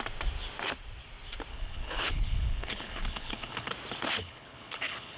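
Folding knife blade slicing through corrugated cardboard: three rasping strokes about a second and a half apart, with fainter scratches between them.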